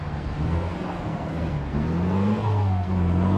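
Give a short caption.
Off-road 4x4 truck engine revving under load.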